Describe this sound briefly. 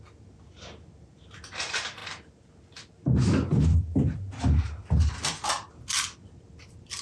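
Irregular knocks and clatter of metal tools and parts being picked up and set down on a workbench and into a tray, with scraping and rustling in between.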